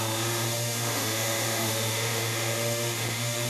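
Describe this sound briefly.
Petrol string trimmer (whipper snipper) running at high revs and cutting grass.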